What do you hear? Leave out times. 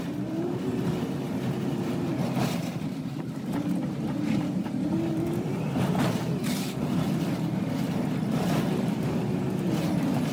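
Ford delivery step van driving up a gravel lane, heard from inside the cab: the engine runs with its pitch rising and falling as the driver works the throttle, over steady road noise, with several knocks and rattles from the rough lane.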